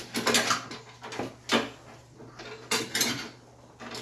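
Wiring-harness wires and connectors being handled and pushed together: a string of short, irregular clicks and rustles over a faint steady hum.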